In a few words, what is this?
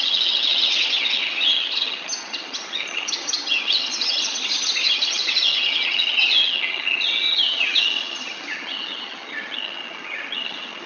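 frying oil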